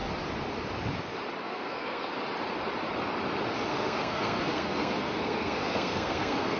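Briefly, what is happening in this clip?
Steady rush of sea surf and wind buffeting the microphone.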